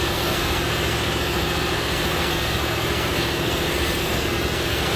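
A bumboat's diesel engine running steadily under way, with a fast, even chugging and water rushing and splashing off the hull.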